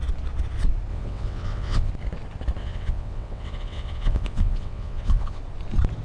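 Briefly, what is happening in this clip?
Straight-bladed carving knife slicing shavings off a piece of wood by hand, in an irregular series of short scraping cuts with several sharp clicks.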